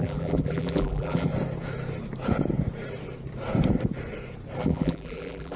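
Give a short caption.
A mountain biker breathing hard during a trail descent.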